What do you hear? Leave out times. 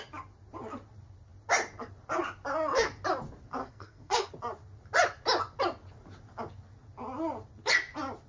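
A small fluffy puppy barking at its own reflection in a mirror.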